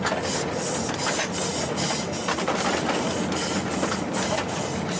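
15-inch gauge railway passenger carriage running along the track, heard from aboard: a loud, steady rattle and clatter of the coach and wheels with many quick, irregular clicks.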